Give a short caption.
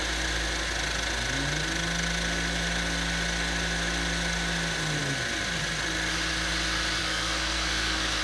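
Shop vacuum running, its hose nozzle sucking metal chips off a milling machine's vise and table.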